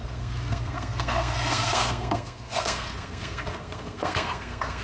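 Kitchen handling noise: scattered knocks and clicks of cookware and utensils, with several sharp taps from about two seconds in, over a low hum that fades after the first two seconds.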